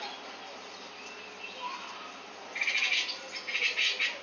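Birds chirping from a bird video playing on a television. About three seconds in, a run of rapid, harsh chattering calls starts and repeats.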